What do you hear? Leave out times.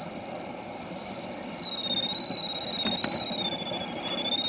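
Glider's audio variometer giving a continuous high tone that wavers slightly in pitch, following the rate of climb or sink, over steady wind noise of the airflow past the cockpit.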